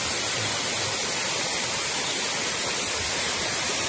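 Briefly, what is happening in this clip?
Steady rushing hiss, strongest in the highs, with no voices.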